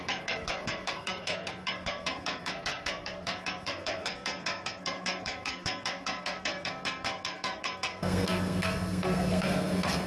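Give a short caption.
Kothu parotta chopping.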